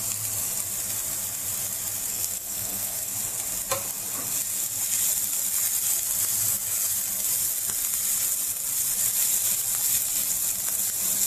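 Diced boiled potatoes and spring onions sizzling in hot oil in a nonstick pan as they are stirred with a silicone spatula: a steady high hiss with a faint tap about three and a half seconds in.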